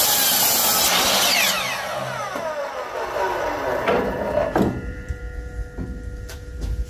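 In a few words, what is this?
miter saw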